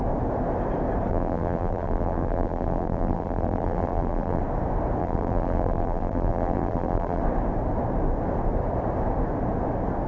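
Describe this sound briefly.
Steady low rumble of a coach's engine and tyres, heard from inside the cabin while it drives through a road tunnel.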